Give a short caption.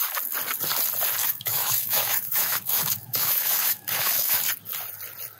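Hand squeezing and kneading minced meat filling with chopped onion and diced vegetables in an enamel bowl: a run of short, irregular wet squelches.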